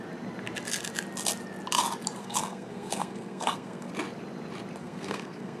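Close-up crunchy chewing of a Thai rice cracker topped with spicy pork floss: a string of irregular crisp crunches, about two to three a second.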